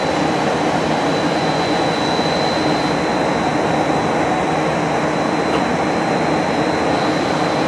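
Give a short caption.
Cabin noise inside a moving battery-powered streetcar (an Inekon Trio car): a steady rumble and hiss of the car running on its rails, with a constant high-pitched whine over it.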